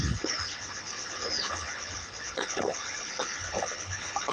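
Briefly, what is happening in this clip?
Drinking water from a glass held close to the microphone.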